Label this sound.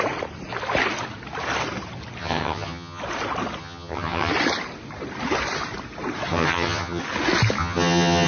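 water splashing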